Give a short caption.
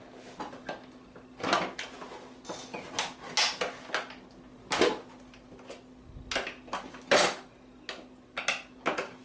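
A sealed steel ammunition spam can being punctured and cut open around its lid with its small hand-held metal opener tool.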